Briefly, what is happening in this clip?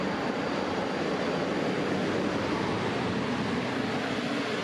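PKP Intercity passenger train hauled by an EP09 electric locomotive coming in alongside the platform.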